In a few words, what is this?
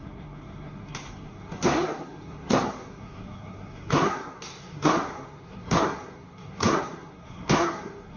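power drill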